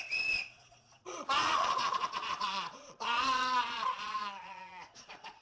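A man with duct tape over his mouth making high squeals, then two long shrieks, the second one wavering in pitch.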